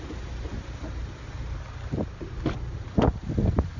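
Low wind rumble on the microphone, then a run of clicks and knocks in the second half as a car door is opened.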